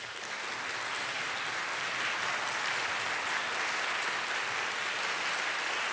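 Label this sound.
audience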